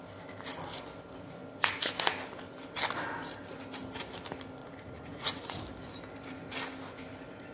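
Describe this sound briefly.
Knife blade cutting and scraping the skin off a cassava root in short strokes at irregular intervals.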